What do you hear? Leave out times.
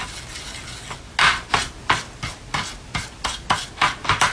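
A small stick tapping and scraping in a plastic paint palette and a paste jar while chalk paste is stirred and mixed: light irregular clicks and short scrapes.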